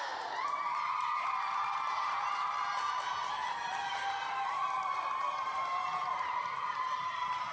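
A large crowd of children cheering and screaming together in a school gym, a steady, unbroken chorus of high voices.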